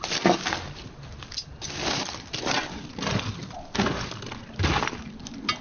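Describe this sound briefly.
Pieces of charcoal and charred wood clinking and crunching as the embers are raked and moved about, in a string of irregular sharp knocks.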